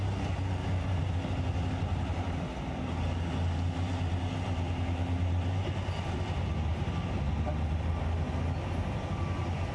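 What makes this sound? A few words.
heavy machinery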